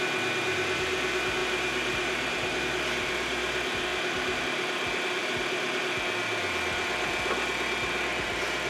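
2005 Hyundai Tucson engine idling steadily.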